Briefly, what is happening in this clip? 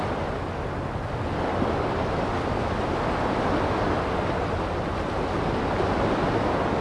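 Ocean surf washing onto a sandy beach: a continuous rush of waves that swells and eases.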